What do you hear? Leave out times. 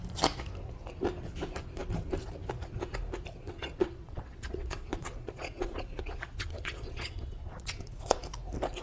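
Close-up eating sounds: chewing and biting into rice, mutton curry and fried brinjal, with wet mouth sounds and many irregular crisp clicks and crunches.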